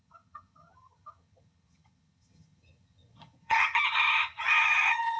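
Ayam Arab (Silver Braekel-type) rooster crowing once, about three and a half seconds in: a loud, broken crow that ends on a long held note. Before the crow there is only a faint low hum.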